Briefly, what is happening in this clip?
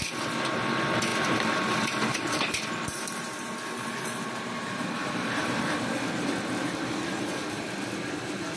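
Wire buckle-making machine running: a steady mechanical hum and whir with scattered clicks as wire feeds through its straightener.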